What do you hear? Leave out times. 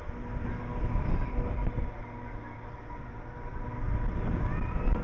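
HUSS Troika spinning amusement ride in motion, heard from a rider's seat: a loud, steady mechanical hum over a low rumble, swelling and fading as the arms swing round.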